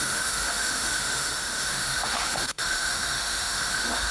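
Pot of beef soup simmering on the stove: a steady, soft bubbling hiss, with a few faint knocks of a wooden spoon stirring in the potatoes.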